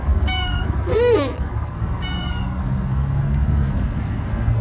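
A cat gives one short meow that rises and falls in pitch about a second in, with two brief steady-pitched squeaks before and after it. A low steady hum comes in during the second half.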